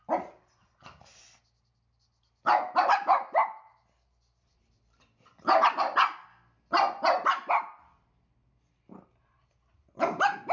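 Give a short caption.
Two Pekingese dogs barking repeatedly in quick groups at a squeaky plush toy, with pauses between the groups.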